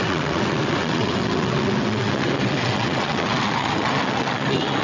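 Riding in the open back of a songthaew pickup taxi: steady engine, road and wind noise from the moving vehicle.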